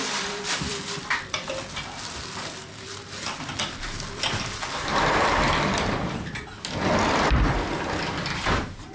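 Kitchen handling noises: uneven rustling, loudest about halfway through, with a few sharp knocks and clinks of kitchenware.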